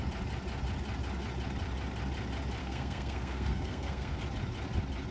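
Large vehicle engine idling steadily close by, an even low rumble.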